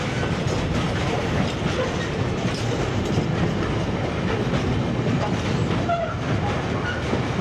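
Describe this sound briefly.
Intermodal freight train passing: flat wagons loaded with tank containers and shipping containers rolling by, their wheels running over the rails with a steady, continuous rumble.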